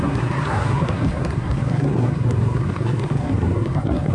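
Small motorcycle engine running steadily at cruising speed while riding.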